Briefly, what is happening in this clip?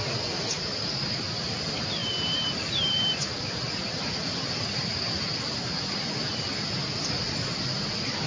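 Outdoor grassland ambience.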